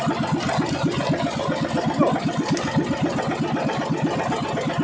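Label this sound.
boat engine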